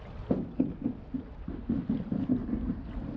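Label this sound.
canoe hull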